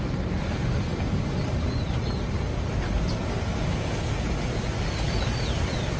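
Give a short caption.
Steady low outdoor rumble, mostly wind on the microphone.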